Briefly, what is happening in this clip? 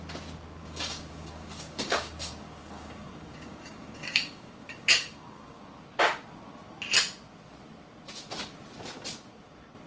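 Sharp clicks and light knocks of a coffee grinder's small parts being handled and fitted.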